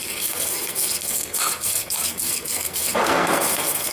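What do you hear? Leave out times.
Steel spoon stirring thick dosa batter in a stainless-steel vessel, clinking against the sides in quick repeated strokes.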